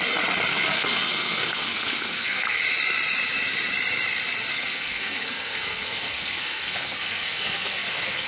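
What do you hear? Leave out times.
Battery-powered toy train's motor running steadily.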